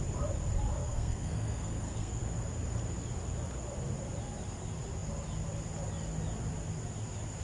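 Insects chirring in a steady, high-pitched drone, over a faint low rumble of background noise.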